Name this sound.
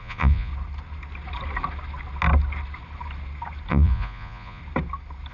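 kayak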